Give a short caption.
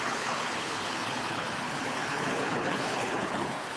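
A classic Ford Mustang pulling out and driving past.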